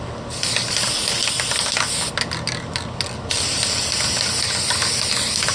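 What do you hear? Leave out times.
Aerosol spray paint can (Rust-Oleum American Accents) spraying in long hissing passes, with two short breaks.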